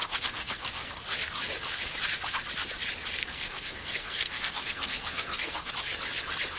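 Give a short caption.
Dry fibrous tinder being rubbed briskly between the palms to buff it into a fluffy ball.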